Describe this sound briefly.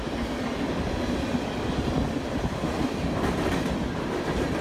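Coal cars of a freight train rolling past close by: a steady rumble of steel wheels on rail, with the clickety-clack of wheels passing over rail joints.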